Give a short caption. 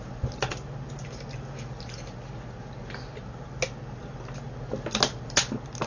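Scattered small clicks and crunches of a person eating cheese crackers.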